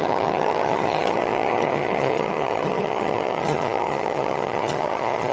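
Model freight train running along its track, a steady hum and rolling noise that slowly fades as it draws away, with a few faint clicks.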